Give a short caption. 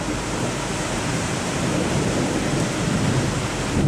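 Thunder rumbling over steady heavy rain.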